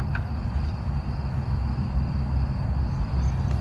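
Outdoor night ambience: a steady low rumble with a faint, steady high chirring of crickets, and a couple of faint ticks about a quarter second in.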